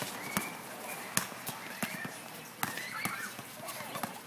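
Soccer ball being kicked on a hard outdoor court amid players' running footsteps: irregular sharp knocks, with short high squeals between them.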